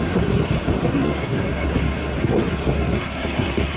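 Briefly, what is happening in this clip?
Motorboat engine running steadily with a low, even rumble.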